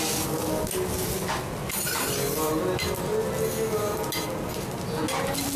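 Steel teppanyaki spatulas scraping and clinking on a hot griddle as garlic fried rice is pressed flat and turned, over a steady sizzle. Several sharp metal clinks come about a second apart.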